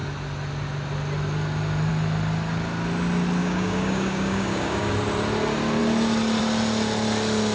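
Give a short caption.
Pro stock pulling tractor's turbocharged diesel engine under full throttle during a pull.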